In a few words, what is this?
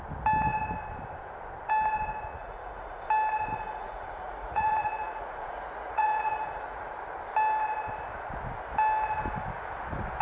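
level crossing bell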